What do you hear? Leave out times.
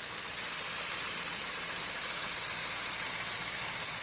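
Engine of a small wooden fishing boat running steadily as it motors past, over a steady hiss.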